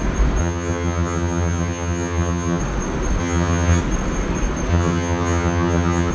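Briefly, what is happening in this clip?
A steady, thin high-pitched whine over a low background rumble, with a few soft knocks, while a pencil draws on paper.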